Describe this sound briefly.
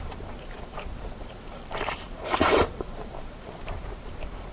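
Close-miked wet chewing of japchae, stir-fried sweet-potato glass noodles with vegetables, with many small clicking mouth sounds.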